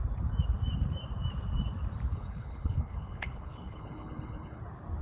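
Outdoor ambience: faint high chirps and whistled notes from small birds over an uneven low rumble of wind or handling on the microphone, with one sharp click about three seconds in.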